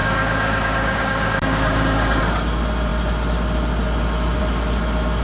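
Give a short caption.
Kubota DC-70G combine harvester's diesel engine running steadily while its auger unloads grain, a constant hum with higher whining tones. The whine and hiss drop out and come back abruptly several times.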